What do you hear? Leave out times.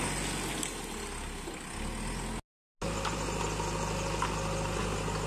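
JCB 3DX backhoe loader's four-cylinder diesel engine running under load as the front bucket pushes and scoops soil, the engine note rising and falling.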